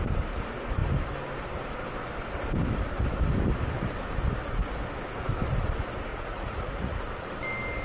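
Steady background noise with irregular low rumbling gusts, like wind buffeting a microphone.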